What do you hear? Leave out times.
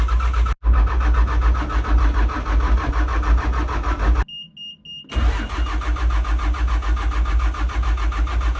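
A sailboat's inboard diesel engine being started just after its fuel filters were changed, with no way to prime the fuel system. The panel alarm beeps rapidly with the key on.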